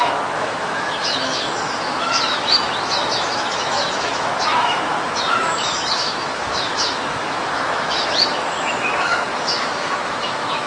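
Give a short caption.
Many small birds chirping and calling at once, a dawn chorus of short, quick notes, over a steady background hiss.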